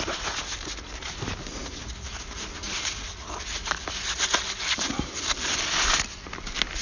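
Rustling and crinkling as a waxed-canvas backpack's flap is opened and a small pouch is pulled from a front pocket and handled, with small clicks of buckles and straps and a louder rustle about three-quarters of the way through.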